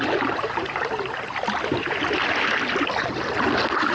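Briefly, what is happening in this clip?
Water splashing and dripping around a plastic kayak being paddled on calm water, a steady crackle of small splashes, with three dull knocks along the way.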